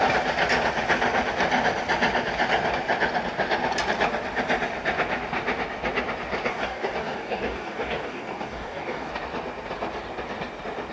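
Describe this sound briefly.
GNR N2 class tank steam locomotive hauling its train away.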